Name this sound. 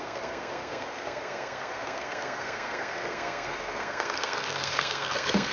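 train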